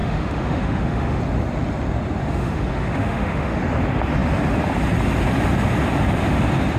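Ocean surf breaking and washing over a rocky shoreline: a steady rushing noise, with wind buffeting the microphone.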